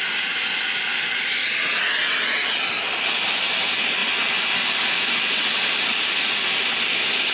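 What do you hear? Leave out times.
Brazing torch flame hissing steadily on a copper line joint at an evaporator coil, with a few brief swooshes in its tone as the torch moves.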